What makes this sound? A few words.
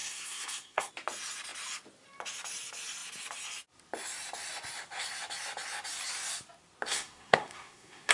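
scraping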